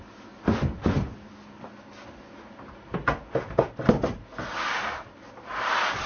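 A large wooden board being handled on a workbench: a series of wooden knocks as it is lifted and set down, then the board sliding and rubbing across the bench top for about two seconds near the end.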